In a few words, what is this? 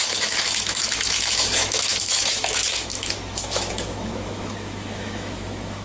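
plastic wrapping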